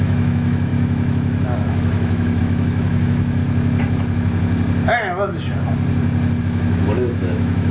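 A loud, steady low hum runs throughout, with a short bit of voice about four and a half seconds in and another near the end.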